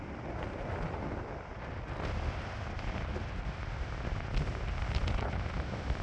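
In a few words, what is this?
wind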